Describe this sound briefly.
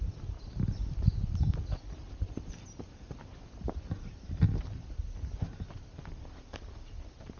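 Footsteps on a dry dirt woodland path, irregular steps and scuffs.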